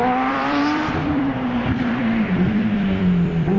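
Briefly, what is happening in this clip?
Open-cockpit sports prototype race car's engine under hard driving, its pitch climbing and dropping again and again as it accelerates, shifts and slows between cones.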